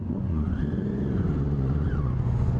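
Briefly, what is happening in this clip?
Triumph Daytona 675's three-cylinder engine riding through city traffic, with wind noise.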